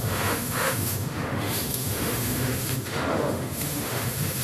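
Dry sand and fine crushed stone being pressed and crumbled by hand: gritty, crunchy scraping in a run of uneven strokes.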